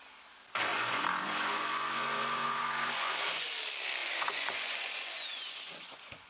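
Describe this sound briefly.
Electric jigsaw cutting plywood.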